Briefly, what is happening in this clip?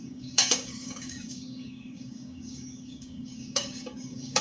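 A few sharp clinks of a utensil against a bowl as salsa is served out.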